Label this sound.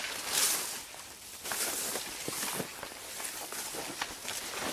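corn leaves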